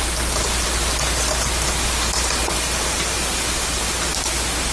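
Typing on a computer keyboard: a quick run of key clicks over the first two and a half seconds, ending in a couple of harder presses, then two more clicks about four seconds in, over a steady low hum.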